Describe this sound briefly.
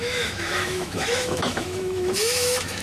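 A man roaring with effort while straining in an arm-wrestling match.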